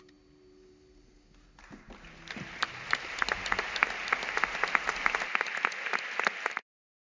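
A held final note from the band dies away. About one and a half seconds in, an audience starts applauding, building to steady clapping that cuts off suddenly near the end.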